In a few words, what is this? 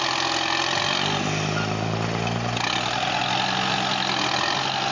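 tractor engine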